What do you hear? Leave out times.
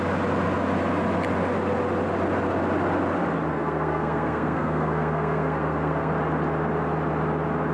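Agritech 1155 narrow tractor's engine running steadily while working a towed 500-litre sprayer, with a loud rushing noise from the sprayer over the engine hum.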